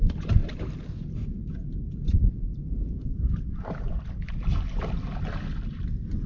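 Wind rumbling low and steady on the microphone over open water, with scattered small clicks and knocks throughout.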